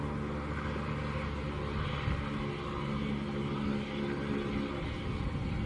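Bombardier Challenger business jet's two tail-mounted turbofans running at low taxi power as it turns on the apron: a steady engine hum with a hiss of jet noise above it.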